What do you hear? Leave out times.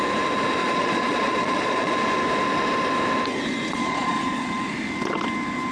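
Hot air rework station blowing a steady rush of air with a high fan whine while reflowing a replacement chip onto freshly soldered board pads.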